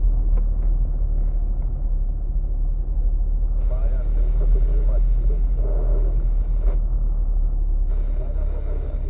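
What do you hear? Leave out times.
A car driving slowly, heard from inside the cabin.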